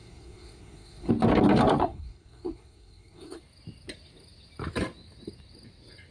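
Beekeeping equipment being handled at an open hive: one loud rustling clatter about one and a half seconds in, then a few light knocks and clicks. A steady high-pitched trill runs underneath.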